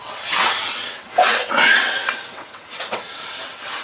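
Rustling and light knocks of forged conrods being packed back into their box among foam packing beans, with a sharp click about one and a half seconds in.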